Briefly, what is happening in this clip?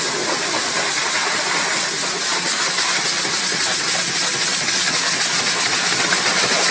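High-pressure washer wand spraying a car, a steady hiss of water jet and spray with a faint low hum underneath.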